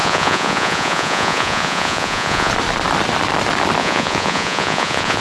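Steady rain falling: an even hiss dotted with many small drop ticks.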